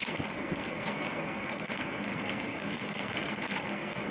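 Clear plastic bag crinkling as a small model-aircraft tail part is unwrapped from it, with a few sharper rustles just after the start, over a steady hum.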